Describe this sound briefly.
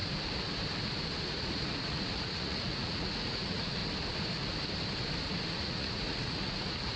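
Waterfall of a stream swollen after a typhoon, pouring into its plunge pool and onto a person standing beneath it: a loud, steady rush of water.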